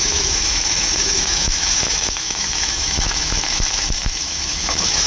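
Chopped onion frying in hot oil with whole spices in a lidded pan: a steady sizzle with irregular sharp crackles and pops, most of them in the middle.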